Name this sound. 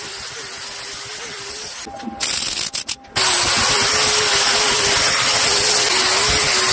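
welder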